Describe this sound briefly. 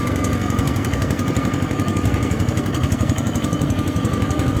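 Single-cylinder diesel engine of a two-wheel walking tractor running steadily under load as it drags a levelling board through flooded paddy mud, a fast, even beat with a steady high whine over it.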